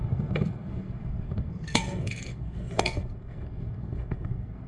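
Metal aerosol spray paint can clinking as it is handled on concrete: a sharp ringing clink about two seconds in, a short rattle, then another clink about a second later.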